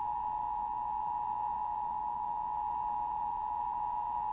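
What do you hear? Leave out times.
Emergency Broadcast System Attention Signal.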